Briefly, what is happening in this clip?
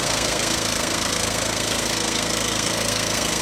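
Troy-Bilt riding mower's 420cc Powermore OHV single-cylinder engine running after a carburetor cleaning that cured its no-start.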